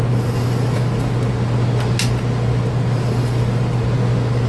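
A steady low hum runs throughout, with one sharp click a little over two seconds in.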